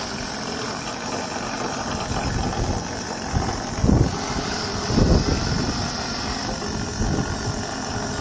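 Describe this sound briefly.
Steady mechanical background noise.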